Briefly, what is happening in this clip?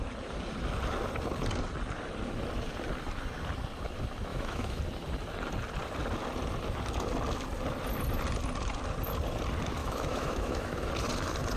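Mountain bike riding fast down a dirt and gravel trail: wind buffeting the handlebar camera's microphone over the rumble of tyres and the rattle of the bike on the rough ground.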